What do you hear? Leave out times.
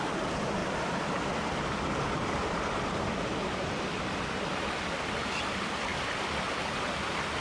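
Rocky creek rushing over and between boulders.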